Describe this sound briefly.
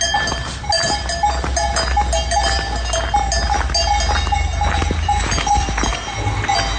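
Several livestock bells clanking at irregular moments, their ringing tones overlapping.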